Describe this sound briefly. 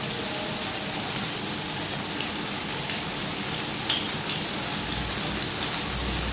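Tofu patties shallow-frying in hot oil in an aluminium wok: steady sizzling, thick with small crackling pops.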